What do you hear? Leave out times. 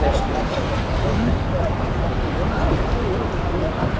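Low, indistinct voices of the outrigger canoe crew over a steady rumble of wind on the microphone, with no paddling strokes.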